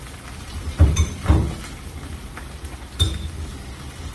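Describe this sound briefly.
Liver and hearts sizzling in a frying pan as they reheat, a steady hiss.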